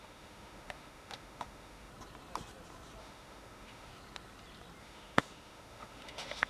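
Airsoft guns firing single shots: scattered sharp pops and clicks, the loudest about five and a half seconds in, with a quick run of shots near the end.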